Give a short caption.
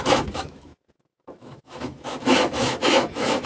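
Hand saw crosscutting a hardwood post along a knifed line, cutting a joint shoulder. It goes in runs of quick, even push-pull strokes with short pauses between.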